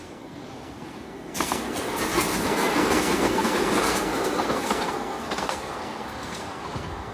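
Ex-London Underground 1938 tube stock electric train passing, its wheels clicking over the rail joints. It swells in suddenly about one and a half seconds in, is loudest a second or two later, then fades away.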